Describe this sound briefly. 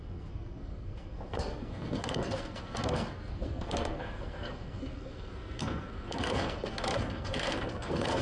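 Steel ratchet binder being cranked to tighten a load chain: the pawl clicks in quick repeated strokes, mixed with steel chain links clanking.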